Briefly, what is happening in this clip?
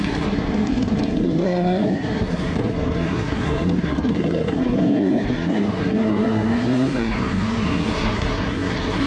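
Kawasaki KX dirt bike engine running under way on a trail, its pitch rising and falling as the throttle is opened and rolled off. The engine has a freshly rebuilt piston and is being run in.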